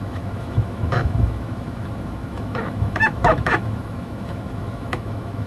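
Rubber soft-key membrane of an HP 54645 oscilloscope squeaking against the plastic front panel as it is stretched and pushed into its locating slots. There is a short falling squeak about half a second in, then a cluster of short squeaks around two and a half to three and a half seconds in, with faint plastic clicks from the handling.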